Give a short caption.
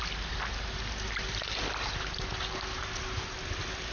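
Shallow water trickling over stones.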